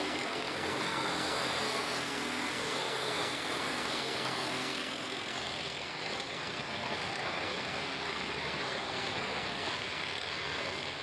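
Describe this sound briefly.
Several four-stroke racing kart engines running at speed around the track.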